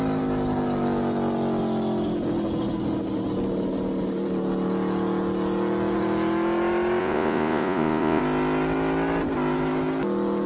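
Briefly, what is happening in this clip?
Aprilia Tuono V4 engine heard through an Arrow GP exhaust while riding, its pitch rising under acceleration and falling off the throttle. There are several sudden steps in pitch where the rider changes gear.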